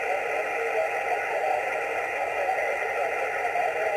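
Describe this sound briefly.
Steady hiss and static from a Yaesu HF transceiver's speaker tuned to the 20-metre amateur band, held within a narrow voice-width band with nothing intelligible coming through.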